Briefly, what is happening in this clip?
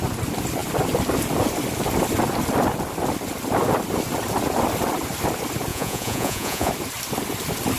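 Heavy tropical downpour with strong wind: a steady, loud hiss of rain pouring onto the pavement, road and parked cars.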